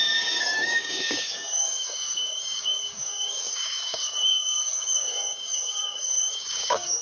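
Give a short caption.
Electric random orbital sander with a vacuum hose attached, sanding a wooden frame. A few knocks.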